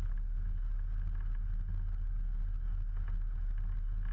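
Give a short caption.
Ikarus C42 ultralight's 100 hp Rotax 912 flat-four engine and propeller running steadily on the ground, holding one even note with no change in throttle.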